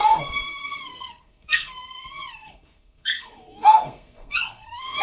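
A dog whining in a series of about five high, drawn-out whines, several sliding down in pitch, with short gaps between them.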